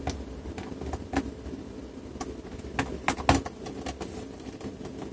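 Hands handling the underside of a laptop, making a scattering of light clicks and taps, the loudest a quick cluster a little past halfway, over a faint steady hum.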